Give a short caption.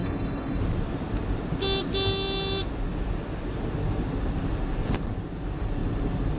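Car engine and road noise heard from inside a moving car in traffic.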